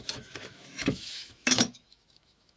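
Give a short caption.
Crafting tools and paper handled on a desk: paper rustling, a cutting mat set down and a metal ruler laid across it.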